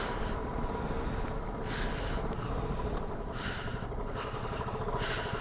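Wind buffeting the microphone of a moving motorcycle, with the Royal Enfield Standard 350's engine running beneath it. Swells of hiss come about every second and a half.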